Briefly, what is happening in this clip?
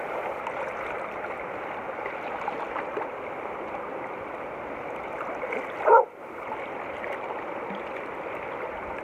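Shallow river flowing steadily over rocks, a constant rush of water.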